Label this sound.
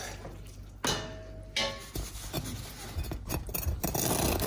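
bread knife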